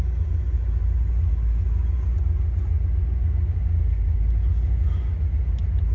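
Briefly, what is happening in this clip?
1980 Corvette's V8 engine idling.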